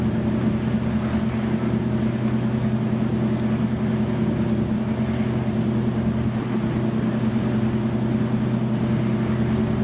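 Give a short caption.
Steady low drone of a marine diesel engine.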